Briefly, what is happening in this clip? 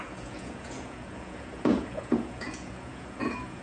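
Spoons and chopsticks tapping and clinking against bowls while eating: a few scattered short clinks.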